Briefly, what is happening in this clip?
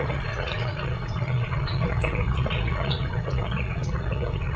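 Vegetable fritter (bakwan) batter deep-frying in hot oil in a pot: steady sizzling with many small crackles as fresh spoonfuls are added.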